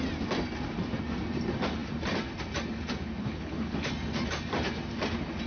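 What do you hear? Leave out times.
Passenger coaches of the Sundarban Express intercity train rolling past close by at speed: a rapid, irregular clatter of wheels over rail joints over a continuous loud rumble.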